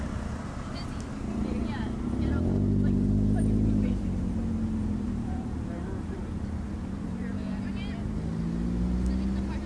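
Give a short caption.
Low, steady engine hum of a motor vehicle.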